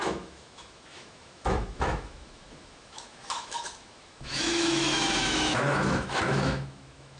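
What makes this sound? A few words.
power drill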